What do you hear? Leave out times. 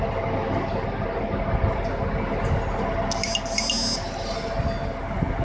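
Crane engine running steadily under load while it holds a suspended precast concrete column.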